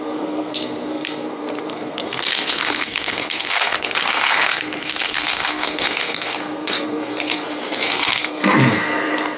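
Foil Pokémon TCG booster pack wrapper crinkling as it is torn open by hand and the cards are pulled out, densest through the middle, then in shorter rustles near the end.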